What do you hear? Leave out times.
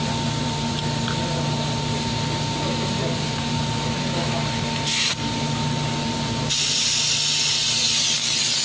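Steady hiss of compressed air feeding a drill stand's vacuum suction base, with a low hum, as an electric drill bores down into a wooden plank.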